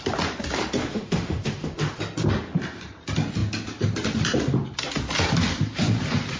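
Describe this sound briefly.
A dog's paws and claws clattering on hardwood stairs as it bounds down them: a fast, uneven run of taps and thumps.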